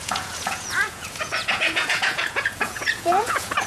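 Chickens clucking and calling, with a quick run of clucks a little past one and a half seconds in and high, falling chirps among them.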